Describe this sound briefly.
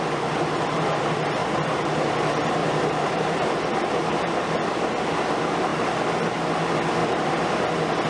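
Excavator diesel engines and hydraulics running under load, a steady, even drone.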